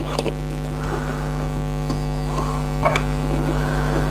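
Steady electrical mains hum, with light taps and rustles of a cardboard product box being handled and opened, and a sharper click near the end.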